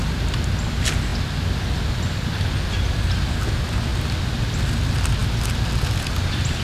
Soundscapes > Nature
Autumn woods soundscape Mix Two November 7 2025
While the sights of autumn here in Illinois are becoming very vivid, with the oranges, and yellows, golds and reds filling the woods, the sounds of autumn - on the other hand - are way more subtle. Delicate. This is a recording featuring the soft, steady sifting sound of wind blowing through the trees. A few notes: #1:18 the soft sound of a dry leaf falling to the forest floor #2:08---2:18 a collection of several colorful leaves gently falling to their final resting place on the soft forest floor #2:20---2:26 More leaves falling to the colorful forest floor #2:26 A very heavy twig falls to the forest floor.